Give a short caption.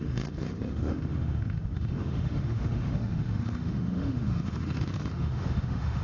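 A column of motorcycles riding past at low speed: a steady blend of engine rumble, with single bikes revving up and dropping back as they pass.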